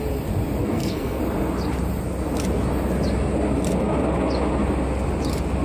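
Distant jet roar from a formation of Kawasaki T-4 jet trainers passing overhead: a steady low rush that builds a little about four seconds in.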